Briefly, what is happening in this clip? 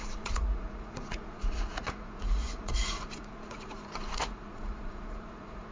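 A tarot deck being shuffled by hand.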